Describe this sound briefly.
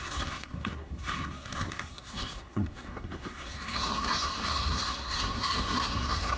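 A wooden paddle pop stick stirring wet concrete mix in a plastic cup.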